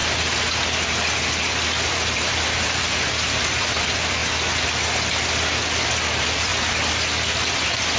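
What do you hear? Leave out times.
Steady rain falling, an even hiss of rainfall with scattered individual drop ticks.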